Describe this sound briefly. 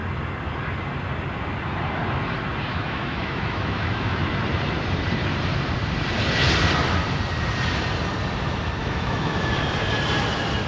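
Airbus A320's twin IAE V2500 turbofan engines on final approach and landing.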